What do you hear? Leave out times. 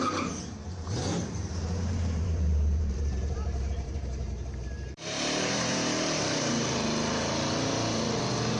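Big American cars revving hard one after another for burnouts, engine pitch rising and falling in repeated sweeps over a noisy haze of spinning tyres.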